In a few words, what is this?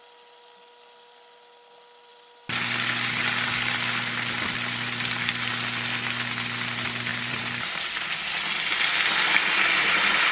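frying food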